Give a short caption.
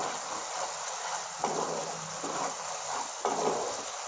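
Thick onion-tomato masala gravy sizzling in oil in a non-stick pan while it is fried down until the oil separates.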